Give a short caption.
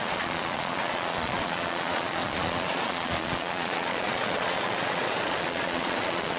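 Swollen torrent in flood.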